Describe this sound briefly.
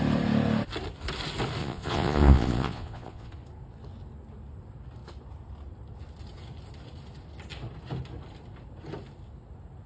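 Shattered laminated car windshield crunching and crackling as it is pulled off the frame and handled.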